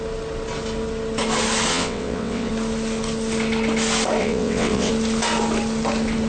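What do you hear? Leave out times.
Hydraulic waste press running with a steady hum while mixed waste shifts and tumbles in its metal chamber, with irregular crunching, rustling and clattering knocks.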